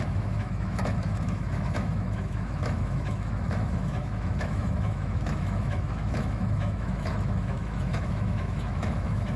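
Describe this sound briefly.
Tractor engine running steadily under load as it powers a New Holland small square baler.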